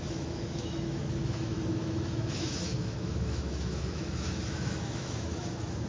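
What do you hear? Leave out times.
Steady low machine hum with a constant tone, under a few faint scrapes as a long knife slices through a baked sponge cake.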